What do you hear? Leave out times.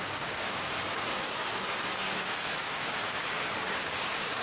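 Steady, even hiss with no clear events, the same outdoors and indoors.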